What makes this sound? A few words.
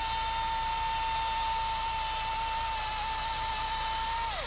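chainsaw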